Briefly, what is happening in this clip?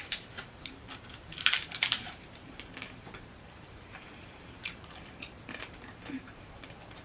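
Chicken taco being bitten and chewed.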